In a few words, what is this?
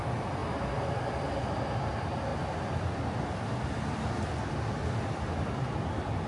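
traffic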